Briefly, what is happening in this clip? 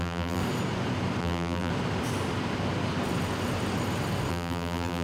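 Diesel engine of a stopped CTA city bus idling: a steady, unchanging low drone.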